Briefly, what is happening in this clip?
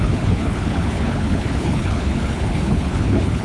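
A fast boat's churning wake and rushing wind buffeting the microphone: a steady, loud rush with a heavy low rumble.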